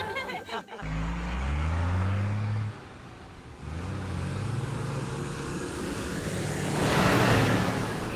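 Container truck engine running and rising in pitch as it speeds up, dropping back about one and a half seconds in and climbing again, like gear changes. A hiss comes near the end.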